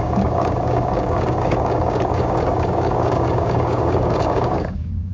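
Electric sewing machine running steadily, its needle stitching through layered fabric, then stopping about four and a half seconds in.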